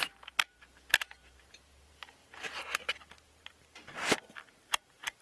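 Handling noise of a camera being moved and repositioned in the dark under the car: scattered clicks and knocks with a couple of short rustling swishes.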